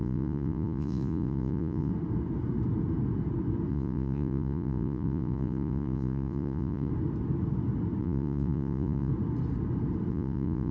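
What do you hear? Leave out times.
Steady low cabin roar inside a Boeing 737 MAX 8 airliner in flight: the noise of its CFM LEAP-1B engines and the airflow past the fuselage, heard from a window seat. It fades in over the first moment and carries a few faint ticks.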